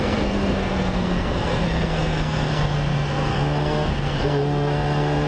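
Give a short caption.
Fun Cup race car engine heard from inside the cockpit at racing speed.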